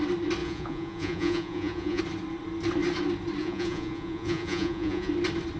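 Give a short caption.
A steady mechanical hum, holding one pitch, with irregular clicks and knocks over it.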